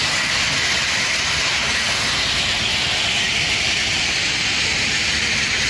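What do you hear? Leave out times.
Toothed conveyor belt at a hydroelectric dam running, pulling muck up from the river: a loud, steady mechanical noise with a low rumble beneath.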